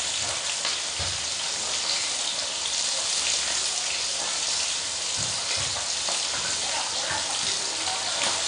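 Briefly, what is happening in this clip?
Soup broth simmering in a pan on a gas stove, a steady bubbling hiss, while a spatula stirs it with a few light taps against the pan.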